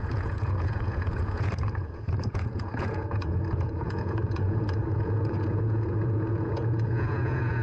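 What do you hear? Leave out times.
Bicycle riding noise picked up by a bike-mounted camera: a steady low drone with frequent sharp clicks and rattles as the bike bumps over rough grass.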